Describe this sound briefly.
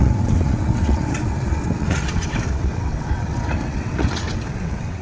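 Restored 1903 Sydney tramway freight car rolling slowly past on its steel wheels.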